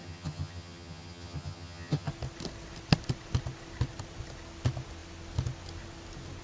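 Computer keyboard being typed on: irregular single keystrokes, a few at first and then quicker runs in the middle, over a faint steady hum.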